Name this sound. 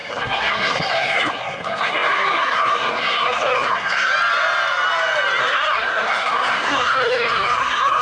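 cheering voices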